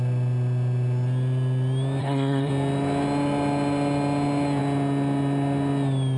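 Brushless electric motor (Scorpion 4020-10) spinning an 11x10 APC propeller on a Kyosho Spitfire 50 EP RC plane, heard from a camera inside its cockpit: a steady propeller drone with motor whine. It speeds up, rising in pitch, about two seconds in, and slows again near the end.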